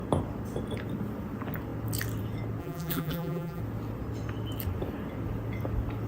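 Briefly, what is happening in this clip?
Close-up chewing of a moist, soft lemon pound cake.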